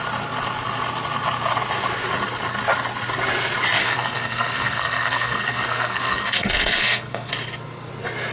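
Bent wire of a simple homopolar motor spinning on an AA battery's terminal, a steady scraping hiss from the wire rubbing at its contact points. About six and a half seconds in it comes off and clatters onto the table, followed by two short clatters near the end.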